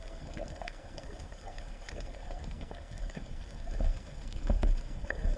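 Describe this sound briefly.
Muffled water sound picked up by a camera underwater in its housing: a steady wash and gurgle.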